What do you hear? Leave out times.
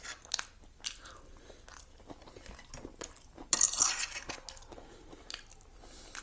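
A person eating close to the microphone.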